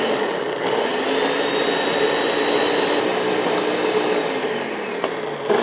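Countertop blender switched on and running steadily, puréeing diced strawberries into liquid. Its motor pitch falls near the end as it winds down.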